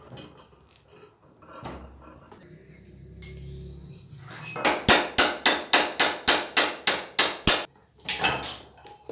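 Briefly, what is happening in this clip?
Metal parts of a motorcycle's steering head knocking and clinking as they are fitted together by hand.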